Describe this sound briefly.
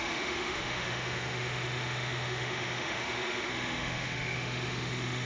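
Twin Cummins QSC 600 hp marine diesel engines running steadily at about 2500 rpm, heard up close in the engine room.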